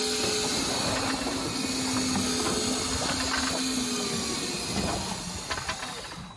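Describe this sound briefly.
Steady hiss of wind and sea noise aboard a boat, with a few sharp clicks and faint low tones.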